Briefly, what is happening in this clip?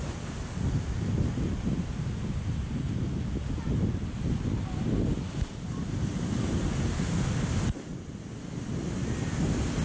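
Wind buffeting the camera microphone in gusts, over the steady wash of ocean surf.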